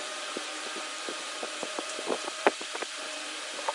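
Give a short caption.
Steady motor hum of an electric fan.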